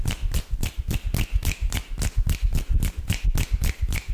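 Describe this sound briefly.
Fast hand sounds right up against a condenser microphone.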